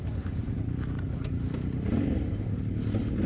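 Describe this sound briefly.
Honda Transalp V-twin motorcycle engine heard from the rider's seat, revving up and falling back again and again as the bike is ridden slowly on dirt.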